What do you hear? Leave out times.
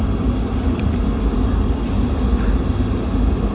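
MX3000 metro train running steadily, heard from inside the car: a constant low rumble of wheels on rails, with a few faint clicks and squeaks.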